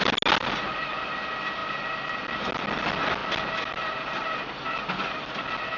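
Land Rover Series 3 109 breakdown truck on the move, heard from inside the cab: engine and drivetrain running with a steady whine, and a clatter about half a second in.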